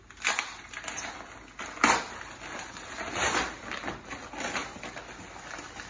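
A plastic mailing bag being torn open by hand: crinkling and tearing in a string of short bursts, the loudest about one and a half seconds in.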